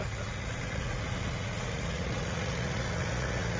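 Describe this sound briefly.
A small vehicle engine some way off.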